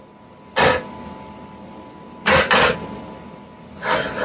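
A cooking utensil knocking against a frying pan while butter and olive oil melt: one sharp knock about a second in, two quick knocks near the middle, then a short stretch of scraping and rattling near the end.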